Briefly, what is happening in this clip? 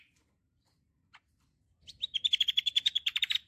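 Caged kecial kombo songbird singing in bursts of very rapid rolling trills and sharp chirps, with short pauses between phrases.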